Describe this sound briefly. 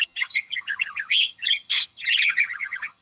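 Green-and-yellow male budgerigar warbling: a continuous, fast chatter of chirps, squeaks and sharp clicks in short phrases with brief pauses.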